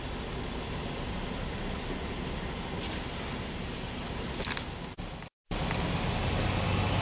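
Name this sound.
truck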